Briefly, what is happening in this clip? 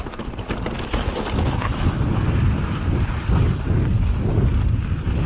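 Mountain bike rolling over a rocky trail: the tyres rumble on rock and grit with scattered rattling clicks from the bike, under wind buffeting the microphone.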